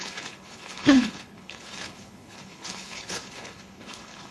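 Paper sandwich wrapper rustling and crinkling as a sub is unwrapped, with a brief falling vocal sound about a second in.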